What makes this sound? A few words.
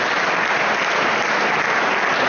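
applause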